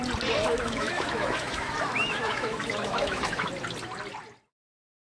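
Shallow lake water trickling and lapping as swimmers move slowly through it, stopped by a quick fade to silence about four seconds in.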